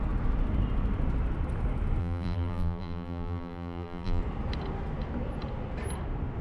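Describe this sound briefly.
Street ambience heard from a moving bicycle.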